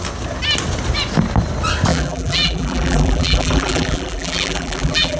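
Zebra finches calling in a cage, a series of short nasal beeps repeated every half second or so. Two sharp knocks about one and a half seconds in are the loudest sounds, over a low rumble.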